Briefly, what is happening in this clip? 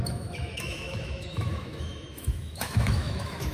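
Badminton doubles rally on a wooden indoor court.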